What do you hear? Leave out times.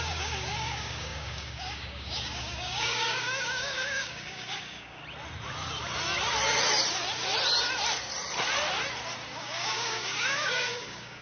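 Nitro engine of a 1/8-scale RC buggy (Alpha Dragon 4) running at high revs, its pitch rising and falling quickly with the throttle through the laps.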